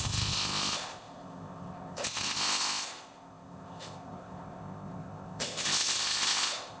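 MIG welder laying tack welds on a steel drilling jig: three crackling, sizzling arc bursts of about a second each and a very short one in between, over a steady low hum.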